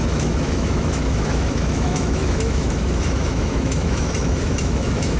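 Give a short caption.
A 1941 Farmall H tractor's four-cylinder engine running and driving a Gehl PTO corn chopper and blower, a loud, steady mechanical noise.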